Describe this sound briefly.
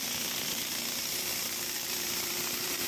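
Small single-cylinder petrol engine driving a belt-driven corn grinding mill, running steadily under load as it mills shelled corn kernels into meal.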